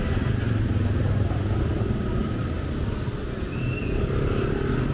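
Street traffic passing close: a steady engine rumble from motor vehicles, with one engine rising in pitch about four seconds in as it speeds up.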